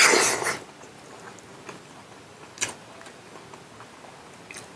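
Eating by hand: a short wet suck as a fingerful of rice and mustard greens goes into the mouth, then quiet chewing with a few soft mouth clicks.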